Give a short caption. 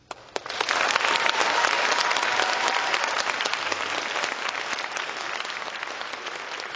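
Audience applause with dense clapping.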